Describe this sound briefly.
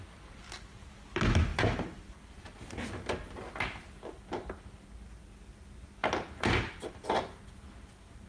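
Handling noise: scattered thunks and clicks as rubber-sheathed mains cable, plastic plugs and a switched socket adapter are picked up, moved and set down on a table.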